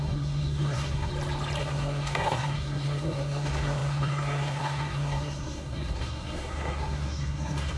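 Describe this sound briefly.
Small lake waves lapping and splashing against the shore, over a steady low hum that drops out for a moment a couple of times.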